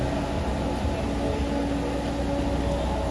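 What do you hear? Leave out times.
Coach bus idling at the kerb.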